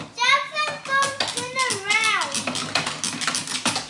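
A child's high voice calls out with rising and falling pitch for about two seconds, over a quick, dense run of plastic clicking and rattling from toy cars being pushed and revved on a wooden tabletop.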